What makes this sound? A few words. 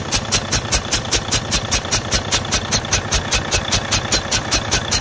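diesel engine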